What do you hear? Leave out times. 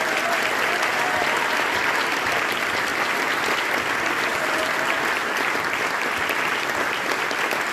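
Audience applauding: a few scattered claps after a short hush.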